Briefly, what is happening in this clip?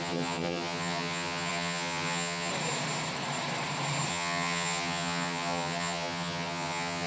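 A steady, even roar with a thin high whine running through it, and faint voices of onlookers underneath.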